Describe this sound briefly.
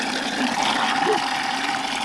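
Water from a garden hose pouring into a plastic five-gallon bucket.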